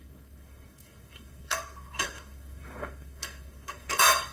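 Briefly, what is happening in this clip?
Cutlery clinking and tapping against a plate in a handful of sharp separate clicks.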